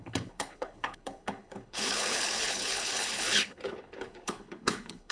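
Plastic and metal casing parts of a toy piggy bank clicking and knocking as they are fitted together. In the middle, a power screwdriver runs for about a second and a half, driving a screw into the casing.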